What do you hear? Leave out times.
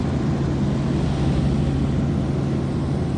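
Helicopter running steadily in flight: even engine and rotor noise with a strong, steady low hum.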